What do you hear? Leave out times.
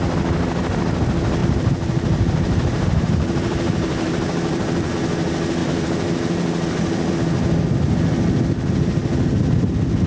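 Motorboat engine running steadily at speed, with wind and water noise over it.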